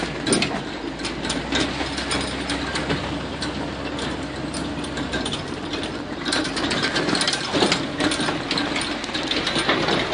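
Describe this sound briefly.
Swamp buggy running along a rough dirt trail: a steady engine and ride noise with many small knocks and rattles from the open vehicle as it bumps along.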